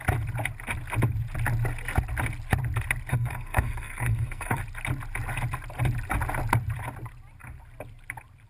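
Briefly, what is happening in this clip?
Water splashing and sloshing against a kayak hull as it is paddled along, picked up muffled by a GoPro in its waterproof housing.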